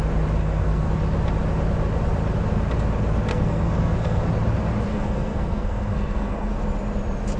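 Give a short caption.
Volvo FH 460 truck's 13-litre straight-six diesel running under way, with steady road and tyre noise. The engine note shifts in pitch a few times.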